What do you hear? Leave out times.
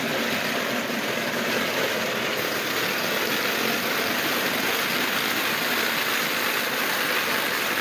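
Self-powered dog treadmill (mill) running steadily as a dog trots on it: a continuous rumbling whir of the curved belt rolling over its rows of wheels.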